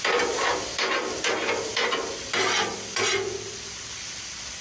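A metal spatula strikes and scrapes the steel plate of a Blackstone griddle six times over about three seconds, each with a short metallic ring. Liver and onions sizzle steadily underneath.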